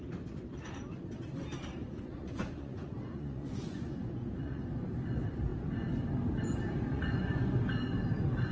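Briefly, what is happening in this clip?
NJ Transit ALP-46A electric locomotive 4636 pulling a multilevel coach set into the station, its low rumble growing louder as it comes alongside.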